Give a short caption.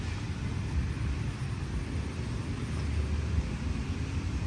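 Steady hum of city traffic: an even low rumble with no single vehicle standing out.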